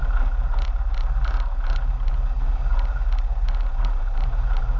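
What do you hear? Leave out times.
Sport-fishing boat's inboard engines running steadily under way, a loud constant low drone with the rush of wind and the boat's wake over it.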